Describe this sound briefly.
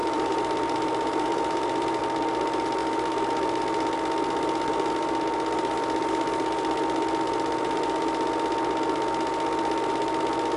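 Film projector running: a steady mechanical whir with a fast, even clatter and a constant hum.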